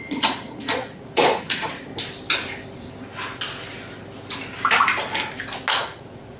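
Cats clambering over a fabric-draped stand and blankets: irregular rustles, scuffs and claw scratches, a dozen or so short noises, the loudest about one and a half seconds in and near the end.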